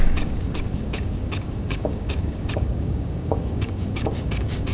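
Handling noise of a manual blood-pressure cuff and stethoscope: a few soft rustles and puffs in the first half second, then scattered small clicks over a low steady rumble as the cuff is let down.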